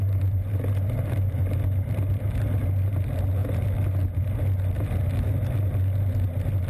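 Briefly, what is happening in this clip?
Steady, loud low rumble of a bicycle rolling over wet pavement, carried as road vibration through the seat post into a GoPro Hero 2 camera, with a hiss of tyre and rain noise over it.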